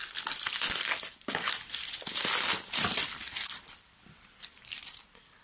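Thin plastic wrapping being torn off a small cardboard card-game box and crumpled, in crackling bursts for about four seconds, then only faint handling noises.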